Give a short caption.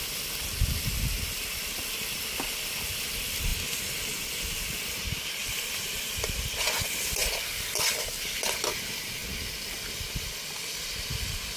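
Chicken and green peppers sizzling as they fry in a steel kadai.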